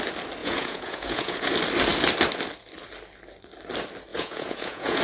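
Plastic packaging crinkling and rustling as a courier mailer bag is pulled open and handled. It goes quiet for about a second a little after the middle, then picks up again.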